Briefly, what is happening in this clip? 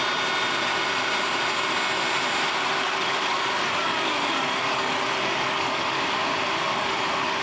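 Makita compact router starting up and running at a steady high whine while routing a splint slot into a Gibson Les Paul's mahogany neck.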